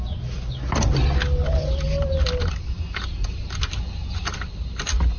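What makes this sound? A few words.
socket wrench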